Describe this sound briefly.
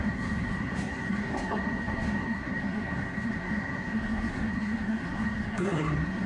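Thermomix TM6 food processor running at low speed on reverse, its motor humming steadily as it stirs and steams vegetables.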